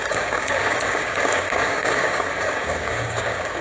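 Audience applauding, the clapping thinning out and fading toward the end.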